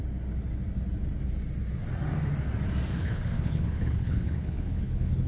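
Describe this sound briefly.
Car heard from inside the cabin, its engine and tyres making a steady low rumble while driving slowly over block paving.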